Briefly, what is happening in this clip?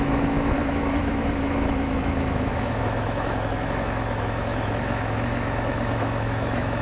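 KTM 790 Adventure's parallel-twin engine running steadily at low revs, the motorcycle moving slowly over a dirt track. Its note holds steady with a slight rise and fall.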